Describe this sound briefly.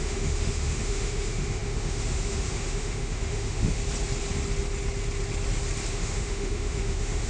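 Boat engine running steadily under way, a constant low drone with one steady tone, over the continuous wash of the churning wake and wind buffeting the microphone.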